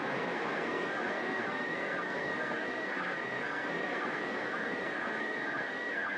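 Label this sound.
SSTV signal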